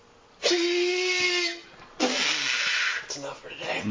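Loud yelling from young men's voices: one shout held at a steady pitch for about a second, then a second shout that falls in pitch.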